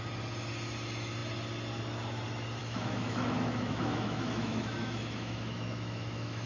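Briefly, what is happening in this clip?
Hydraulic power pack of a TCM-MC160 scrap metal baler running: a steady motor hum under a pump whine whose pitch and strength shift several times as the rams compress and push out a bale of scrap cans.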